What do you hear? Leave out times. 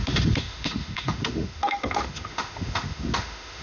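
A dozen or so sharp, irregular knocks of wood and metal with dull thuds under them: an old axe head being knocked onto a wooden handle to seat it.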